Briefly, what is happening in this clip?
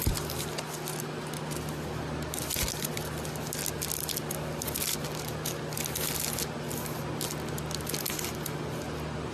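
Vinyl LP records in plastic sleeves being flipped through in a crate: repeated short scraping and crinkling of the sleeves rubbing against one another, over a steady low hum.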